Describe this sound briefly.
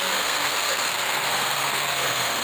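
O scale model trains running on the layout, under a steady background of indistinct crowd chatter.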